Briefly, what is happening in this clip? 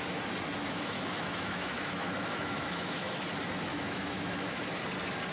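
Wood pellet mill and its outfeed conveyor running at full production: a loud, steady mechanical din with faint humming tones and no pauses.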